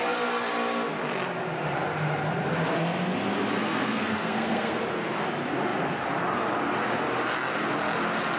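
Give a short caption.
Drift car sliding at full lock: its engine revs rise and fall with the throttle, over continuous tyre squeal and skidding.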